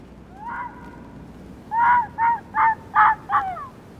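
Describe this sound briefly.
South American grey fox barking: one call.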